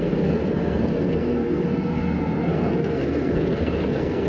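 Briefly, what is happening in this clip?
Takeuchi TL250 compact track loader's diesel engine running steadily under load, driving a hydraulic brush cutter through tall grass and brush, with scattered sharp ticks of debris.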